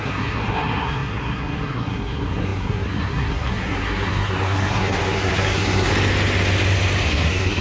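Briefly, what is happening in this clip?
Road traffic on a busy main road: cars driving past one after another, their noise swelling and fading as each goes by, over a steady low engine hum.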